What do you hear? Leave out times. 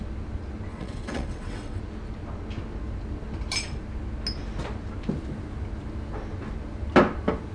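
Drinking glasses being set down on a table.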